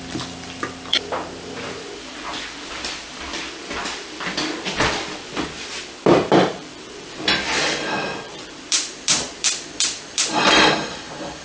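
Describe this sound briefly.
A spoon clinking and scraping against a glass mixing bowl as thick grated-apple batter is stirred, with a series of sharp taps on the glass.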